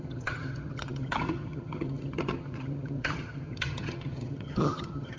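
People biting and crunching a stale dog treat, a few sharp crunches scattered among quieter chewing, over a steady low hum.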